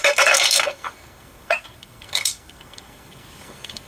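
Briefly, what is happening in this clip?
Liquid splashing and pouring as a glass dish of small plastic parts is lifted out of an ultrasonic cleaner's tank of detergent and drained back into it, with clinks of glass and parts. The sound comes in separate bursts.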